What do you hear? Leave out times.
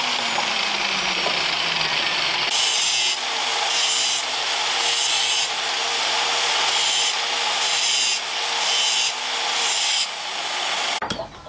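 An angle grinder grinding the edge of a steel cleaver blade.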